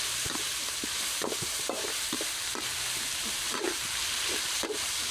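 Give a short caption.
Diced pork sizzling steadily in hot oil in a steel wok.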